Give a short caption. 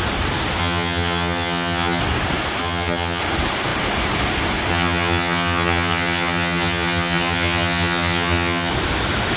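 Man-made waterfall pouring over an artificial rock wall into a pool below.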